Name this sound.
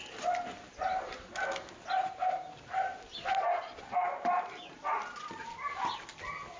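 dog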